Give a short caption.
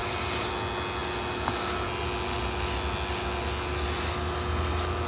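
Rotary pen-style tattoo machine with a cartridge needle, set to 8, running steadily as it lines skin.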